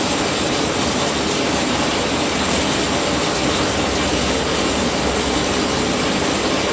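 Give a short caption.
High-voltage arcing across the inside of an LG plasma display panel, fed about 2 kV from two stacked microwave-oven transformers, with the hum of the transformers: a steady, even buzz and crackle.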